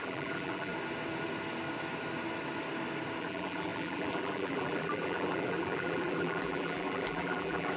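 Cabin noise aboard a Boeing 737-800 on the ground: the steady hum and hiss of its CFM56 engines and air conditioning, with a thin steady whine, slowly growing louder. Two small clicks come about six and a half seconds in.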